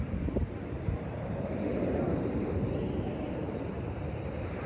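Jet noise from an F-22 Raptor's twin Pratt & Whitney F119 turbofan engines, swelling to its loudest about two seconds in and then easing slightly.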